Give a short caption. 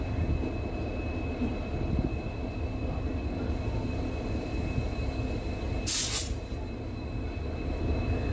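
Passenger train running on the rails.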